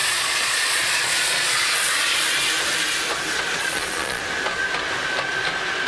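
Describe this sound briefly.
Steam locomotive hauling a train past.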